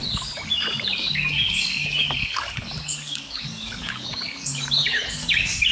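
Several birds singing and chirping at once, short overlapping phrases without pause.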